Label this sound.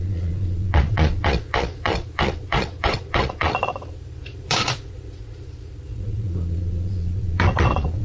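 spoon tapping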